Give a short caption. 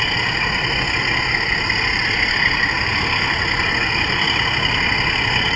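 Model Class 24 diesel locomotive running steadily through the yard: a continuous engine-like drone with a faint whine that wavers slowly in pitch.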